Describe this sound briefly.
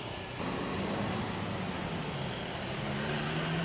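Jet airliners landing, one clip after another: a steady roar of jet engines and rushing air, broken by sudden changes where the clips cut.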